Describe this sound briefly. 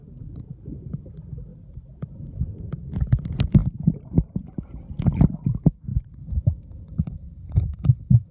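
Sound heard from a camera underwater.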